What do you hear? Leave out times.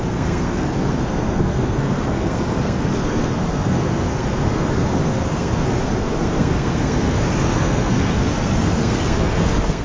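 Whitewater rapids rushing and splashing around a canoe's bow, loud and steady.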